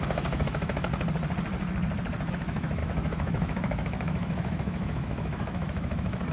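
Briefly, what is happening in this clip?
Helicopter flying low overhead, its rotor making a steady, rapid chopping.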